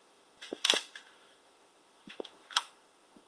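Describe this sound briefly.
Scattered light clicks and taps of a metal spatula knocking against the plate and cake while buttercream is spread around the sides of the cake.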